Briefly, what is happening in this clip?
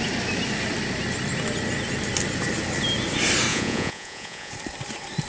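African wild dogs giving a few short, high-pitched chirps over a steady outdoor background, with brief rustling bursts.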